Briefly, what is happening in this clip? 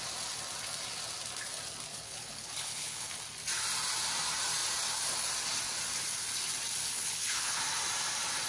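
Pancake batter sizzling on a hot griddle, a steady hiss that steps up in level several times as each new pancake is poured on.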